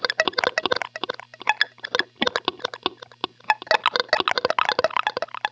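Electric guitar played through the Line 6 HX Stomp's Glitch Delay, the notes chopped into a rapid stream of short, stuttering blips and clicks, several a second.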